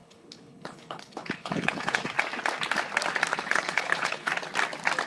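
Audience applauding: a few scattered claps about half a second in, building quickly into steady clapping that carries on to the end.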